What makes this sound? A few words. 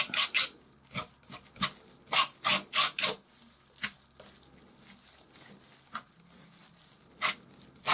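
palette knife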